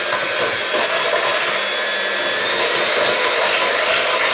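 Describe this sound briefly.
Electric hand mixer running steadily, its beaters whipping a thin, runny batter in a glass bowl.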